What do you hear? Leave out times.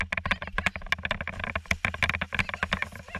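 Wind rumbling on an action camera's microphone with rapid, irregular thuds while running across sand.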